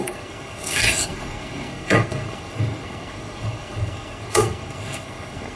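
Small magnetic balls clicking as they snap together: two sharp clicks, about one and a half seconds in and again near the end, among a few fainter clicks, with a soft rustle about half a second in.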